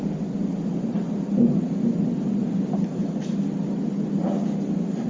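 Steady low background hum, with one soft bump a little under one and a half seconds in.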